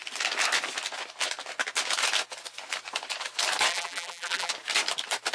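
A plastic snack-style toy packet crinkling and crackling as it is handled and opened, in a dense run of sharp crackles.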